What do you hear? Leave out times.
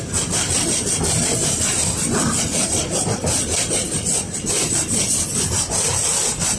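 KTM-5 (71-605A) tram running, heard from inside the passenger car: a steady low rumble of wheels on rails with constant rough rattling and many short clatters from the car body.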